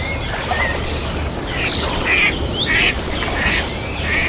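Nature ambience: a duck quacking several times in the second half, over steady insect chirping and a few thin bird whistles.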